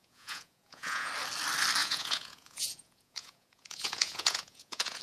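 A handful of small metal and acrylic charms clinking and rattling against each other as they are scooped up by hand and put into a plastic bag. The bag crinkles for about two seconds half a second in, and a dense run of clinks fills the second half.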